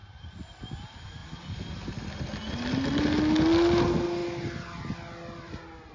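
Electric RC model airplane (Hangar 9 Ultra Stick) with a DualSky ECO brushless motor turning a 14×6 wooden propeller, throttling up for takeoff: a buzz that rises in pitch, with a thin high whine over it. It is loudest about three and a half seconds in as the plane passes, then falls in pitch and fades as it climbs away.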